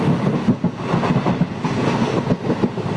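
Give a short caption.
Express train coach running along the track at speed, heard from its open doorway: a steady rumble of wheels on rail with clickety-clack over the rail joints.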